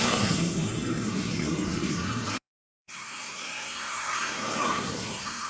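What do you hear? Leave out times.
A motor vehicle's engine running close by, a dense low hum.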